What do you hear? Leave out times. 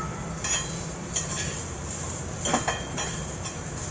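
A metal utensil clinking and scraping against a pan at irregular intervals.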